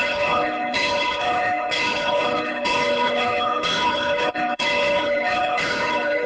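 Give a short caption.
A ring of eight church bells, recast by John Taylor's of Loughborough in 1935, being rung full circle in change ringing.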